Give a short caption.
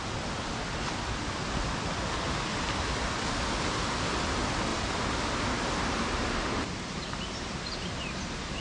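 Steady rush of falling water from a small waterfall.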